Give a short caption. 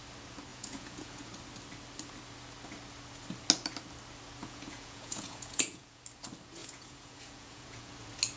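Irregular small metallic clicks and ticks of tweezers, a jeweller's screwdriver and tiny screws against a Kodak Retina Reflex IV's metal base plate as the screws are fitted, over a faint steady hum.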